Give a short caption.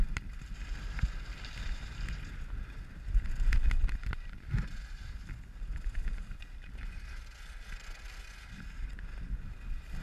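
Volkl Kendo skis carving and scraping over groomed snow, the hiss of the edges swelling and fading with each turn, over wind rumbling on the microphone.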